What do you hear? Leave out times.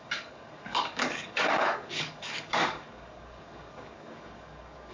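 Black insulating tape being handled and pulled off its roll.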